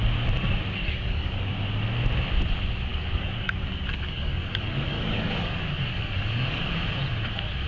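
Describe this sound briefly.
A Jeep's engine revving up and down as it ploughs through deep flood water, with water splashing and wind buffeting the microphone.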